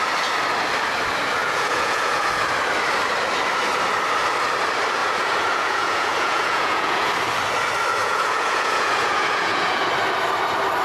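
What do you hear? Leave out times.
Freight train of tank wagons hauled by an electric locomotive passing close by: a steady loud rumble and clatter of wheels on rail.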